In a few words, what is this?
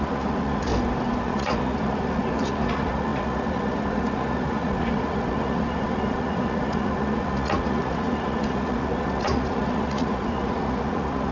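machine hum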